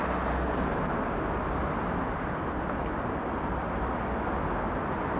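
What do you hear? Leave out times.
Street traffic noise.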